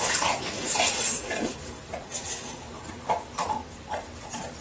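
A small dog eating dry food from a metal bowl held in a person's hands: scattered light clicks and rattles at irregular intervals.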